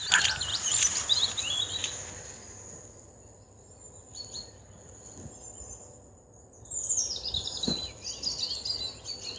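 Small birds singing and chirping in quick high phrases, in two spells: near the start and again for the last couple of seconds, over a faint steady outdoor background.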